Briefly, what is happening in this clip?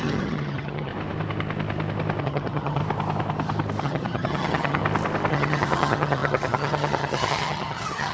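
Helicopter flying overhead: rapid, even rotor chop with a steady engine hum, starting abruptly.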